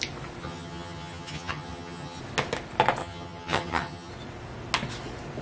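A spoon clicking and tapping on a plate as cake and ice cream are eaten: a few light, irregular taps spread over several seconds, the busiest around the middle.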